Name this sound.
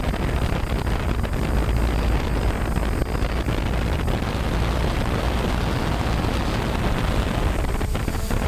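drone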